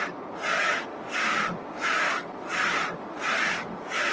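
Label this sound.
UV printer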